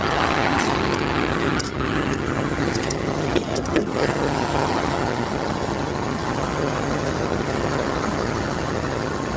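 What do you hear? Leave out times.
Mercedes-Benz C220 CDI's four-cylinder diesel engine idling steadily.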